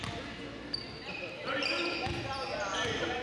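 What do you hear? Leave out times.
A basketball dribbling on a hardwood gym floor, repeated sharp bounces, amid the shouting of players and coaches during play.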